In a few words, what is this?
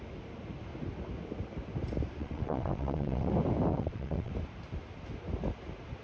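wind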